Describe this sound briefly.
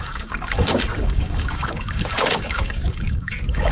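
Seawater lapping and splashing against the hull of a small outrigger boat, in irregular splashes over a low steady rumble.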